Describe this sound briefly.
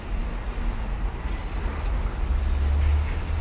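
City road traffic.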